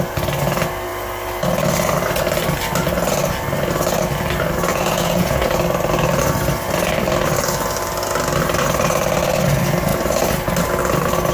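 Electric mixer running, its beaters whirring through thick cream-cheese filling in a stainless steel bowl, with a steady wavering motor hum and light ticking of the beaters. It gets louder about one and a half seconds in and keeps going.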